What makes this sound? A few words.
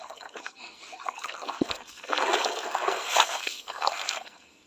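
water splash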